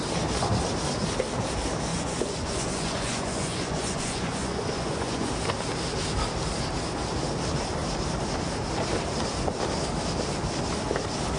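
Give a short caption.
Chalkboard being erased: an eraser rubbed across the blackboard in a continuous run of quick back-and-forth strokes.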